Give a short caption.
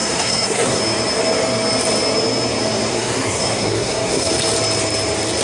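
Kenmore DU2001 bagless upright vacuum cleaner running steadily with a constant whine while it sucks up confetti, with small ticks of pieces going up the machine.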